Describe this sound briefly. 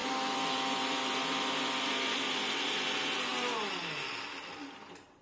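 Electric kitchen mixer grinder running at full speed, grinding chopped amla for juice: a steady high whine that starts abruptly.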